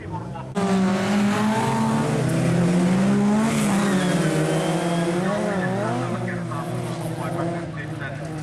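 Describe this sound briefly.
Jokkis race cars racing on a gravel track, several engines revving up and down together as they accelerate and lift through the turns.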